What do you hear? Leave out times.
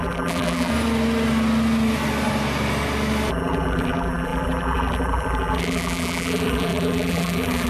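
Volvo EC290BLC crawler excavator's diesel engine running steadily with hydraulic work as the machine slews and moves its boom and bucket.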